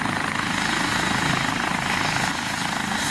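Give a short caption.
Eurocopter EC135 P2 helicopter running on the ground with its main rotor turning, a steady turbine whine and rotor noise with a thin high whistle over it. It runs at an even, unchanging level.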